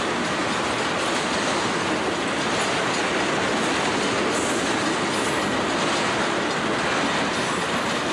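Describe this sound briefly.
Freight train of ethanol tank cars rolling past close by, a loud, steady rumble with the wheels clattering over the rail.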